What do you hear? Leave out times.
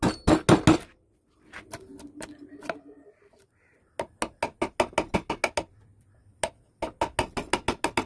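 Mallet striking a wood-carving chisel into wood.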